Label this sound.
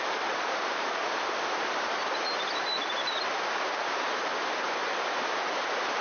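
stream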